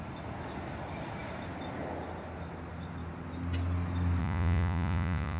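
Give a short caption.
A passing motor vehicle.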